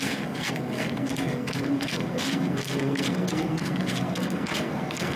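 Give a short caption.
A cat eating wet food from a tray.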